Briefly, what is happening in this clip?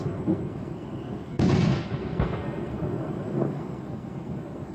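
Aerial fireworks shells bursting, heard from about a quarter mile off.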